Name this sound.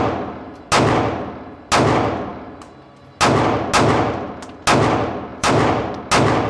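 pistol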